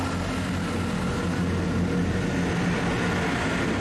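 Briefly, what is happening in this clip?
Long aggregate train of bogie hopper wagons rolling past.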